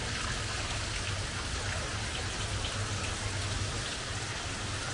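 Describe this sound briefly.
Steady rushing of flowing water, an even hiss with a low rumble beneath it.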